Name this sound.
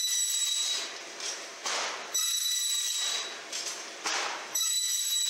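trim saw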